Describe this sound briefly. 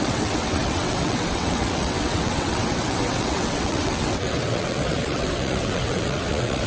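Waterfall and its rocky river rushing.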